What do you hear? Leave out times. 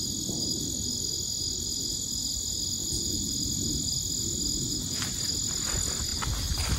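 Crickets trilling steadily, a high chorus with a fast even pulse.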